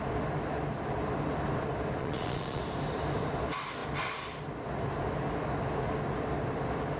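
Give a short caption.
GE C44-9W diesel-electric freight locomotive running steadily at close range, a loud constant low hum.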